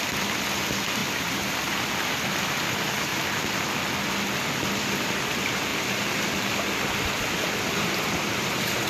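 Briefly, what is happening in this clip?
Rain falling steadily onto standing floodwater, a continuous even hiss of drops striking the water surface.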